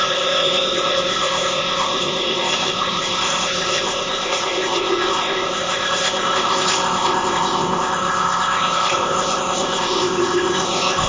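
Steady electrical hum made of several fixed tones over a faint hiss, with one short click about nine seconds in.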